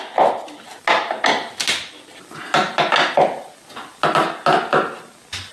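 Door hinge pins being worked out of the hinges: a string of sharp metal-on-metal knocks and clinks, coming in quick groups of two or three.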